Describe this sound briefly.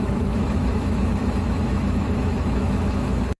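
Scania OmniCity double-decker bus heard from inside the upper deck: a steady diesel engine hum with road noise as the bus drives along.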